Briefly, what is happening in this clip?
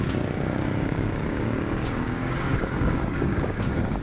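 Road traffic heard from a moving vehicle: a steady rumble of engines, tyres and wind.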